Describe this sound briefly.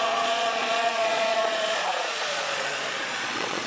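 Arctic Cat Z440 snowmobile's two-stroke engine running at high revs as it skims across open water and back onto snow, the pitch held steady and high.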